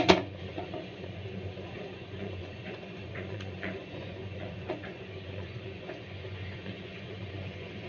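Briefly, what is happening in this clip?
A metal fork stirring instant noodles in boiling water in a metal pot.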